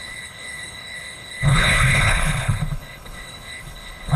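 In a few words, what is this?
electric motor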